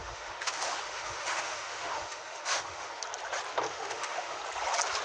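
Water sloshing and lapping against a small outrigger fishing boat, with irregular splashes and knocks through it.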